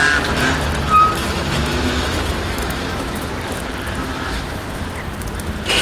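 Steady low rumble of road traffic, with a brief high tone about a second in.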